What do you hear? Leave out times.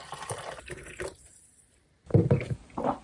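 Coffee poured from a glass French press into a ceramic mug.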